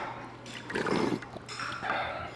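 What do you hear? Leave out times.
Slurping rice-noodle broth from a large spoon.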